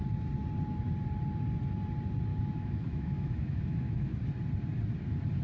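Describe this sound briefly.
Steady cabin noise of a Boeing 787 Dreamliner climbing after takeoff, heard from a seat over the wing: a deep rumble of engines and airflow.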